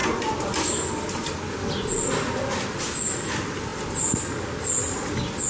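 Female chorão (white-bellied seedeater) giving short, high-pitched calls about once or twice a second: the 'xaxando' call of a hen in breeding heat. A few light clicks near the start and one sharp knock about four seconds in.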